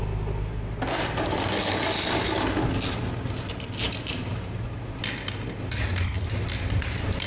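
Marbles clicking and rattling against each other and on a wooden marble-run track. A dense run of clicks starts about a second in, and scattered clicks come again near the end.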